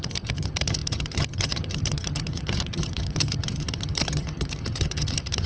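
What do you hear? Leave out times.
Wood campfire of stacked logs and sticks burning vigorously, crackling with many small irregular pops over a steady low rumble.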